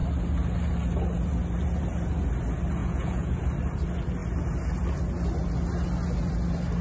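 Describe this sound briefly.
The Toremar ferry Liburna's diesel engines run with a steady low drone as the ship moves slowly alongside close by, over the wash of water churning along its hull.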